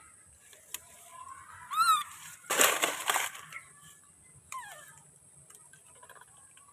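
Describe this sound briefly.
Baby monkey giving short, high, squeaky calls, about six of them spread out with pauses between.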